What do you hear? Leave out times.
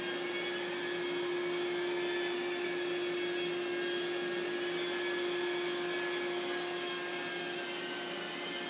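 Rotary carpet-extraction machine and its vacuum running steadily as the head is worked over wet carpet: a constant hum with a steady whining tone over a rushing noise.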